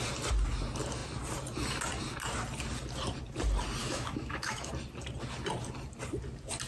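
A man chewing a slice of Philly cheesesteak pizza: faint, scattered mouth clicks of biting and chewing. Two low thumps come, about half a second in and near the middle.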